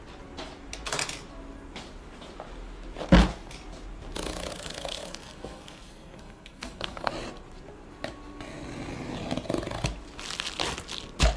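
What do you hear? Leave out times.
Small contact lens boxes and glass lens vials being handled and set down on a glass counter: an irregular string of clicks, taps and clinks, some of the clinks ringing briefly, with short stretches of rustling.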